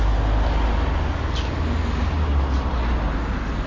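Outdoor street background noise: a steady low rumble like road traffic, with a brief high squeak about one and a half seconds in.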